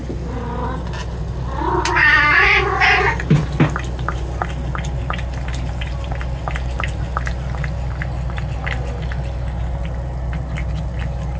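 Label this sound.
cat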